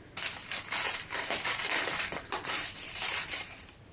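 Black tea sachet crinkling and rustling as it is squeezed and worked by hand to push the loose tea forward inside, in an irregular run of crackles that dies away near the end.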